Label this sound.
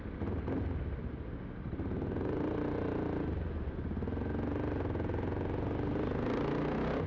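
motorcycle engine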